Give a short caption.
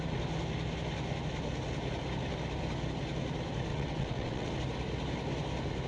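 Class 50 diesel locomotive's engine running steadily with a low, even hum as the locomotive draws slowly up to the platform.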